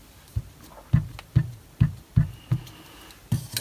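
A Memento ink pad dabbed repeatedly onto a rubber stamp mounted on a clear acrylic block to ink it up. It makes about seven soft, irregularly spaced taps.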